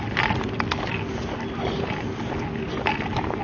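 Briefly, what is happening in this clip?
A golden retriever panting as it walks, with scattered light clicks.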